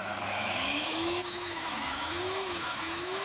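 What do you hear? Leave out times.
Angle grinder with a cut-off disc spinning up and cutting steel with sparks. Its pitch rises as it starts and dips each time the disc bites. Short scraping and knocking noises come between.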